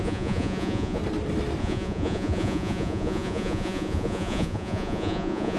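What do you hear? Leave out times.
Freight train rolling on the rails: a steady running noise with wheel clatter.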